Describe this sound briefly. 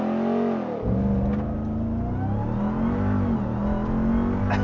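2021 Ram 1500 TRX's supercharged 6.2-litre V8 at full throttle off a launch-control start. The revs climb and drop back at each upshift. Heard first inside the cabin.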